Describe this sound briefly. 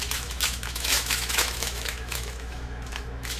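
Plastic trading-card wrappers crinkling and crumpling in irregular bursts as they are handled and torn open, over a steady low electrical hum.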